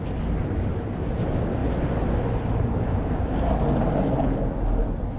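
City street traffic rumble, steady and fairly loud, swelling somewhat in the middle.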